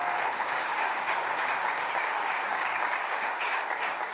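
Audience applauding steadily, a dense mass of hand claps that eases off near the end.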